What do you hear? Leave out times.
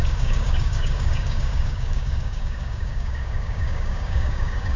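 Two diesel freight locomotives idling with a low, steady rumble.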